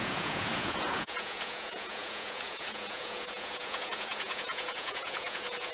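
A steady rushing hiss, with soft crackling rubs of a deer hide being worked by hand to soften it as it dries. The hiss thins and grows lighter about a second in, and the rubbing comes in quick, light pulses after that.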